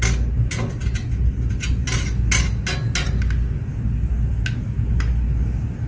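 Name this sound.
welding rod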